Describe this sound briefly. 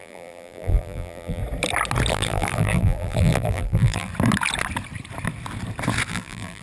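Water heard through a submerged action camera's housing. It starts as a muffled underwater hush with a single dull thump.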